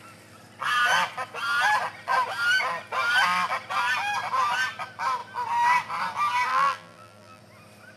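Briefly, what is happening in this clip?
A flock of domestic geese honking in agitated, aggressive bursts of quick repeated calls.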